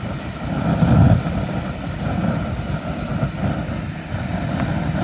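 Homemade 1/2-inch Frosty T propane burner burning with a low, uneven rushing sound, louder for a moment about a second in. It is running with too much air, the flame lifting off the nozzle.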